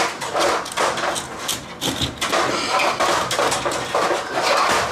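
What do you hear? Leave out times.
Steel fish tape being forced through a conduit, scraping and rattling in a dense, irregular run of metallic clatters.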